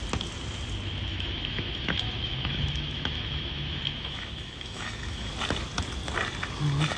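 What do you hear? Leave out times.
Light rain with a steady hiss over wet ground, and a handful of sharp, irregular taps of large drops falling close by.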